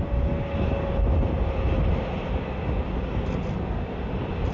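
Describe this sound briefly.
Diesel locomotives hauling a passenger train past at a distance: a steady engine drone with a high, even whine.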